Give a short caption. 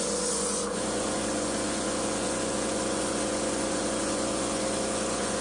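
Titan AirCoat air-assisted airless paint sprayer running: a steady hum of the pump and air compressor.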